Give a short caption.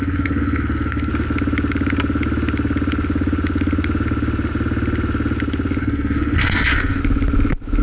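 Sport quad ATV engine running as the machine rides over rough ground.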